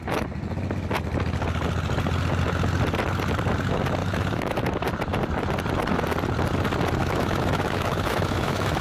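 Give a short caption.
Cruiser motorcycle riding at road speed, its engine and tyre noise mixed with wind buffeting the microphone in frequent gusts.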